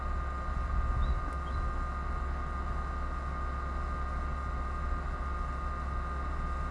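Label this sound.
wind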